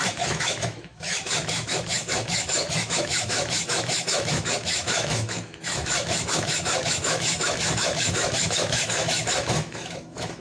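Hand hacksaw sawing back and forth through the pin that holds a suitcase wheel, in quick even strokes with brief pauses about one and a half and five and a half seconds in. The pin is pressed in rather than screwed, so it has to be cut to get the worn wheel off.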